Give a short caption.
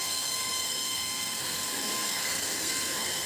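Small high-speed 12-volt DC cooling fan running at full speed: a steady high-pitched whine with several overtones over a rush of air.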